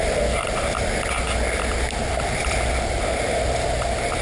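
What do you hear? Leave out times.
Steady low rumble of wind on the microphone, with a few faint ticks and rustles.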